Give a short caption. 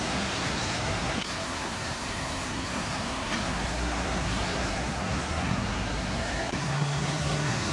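Street traffic on a wet road: a steady hiss of tyres on wet tarmac.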